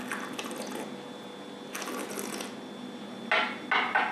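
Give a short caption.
Wet mouth sounds of a taster holding and swishing a mouthful of spirit.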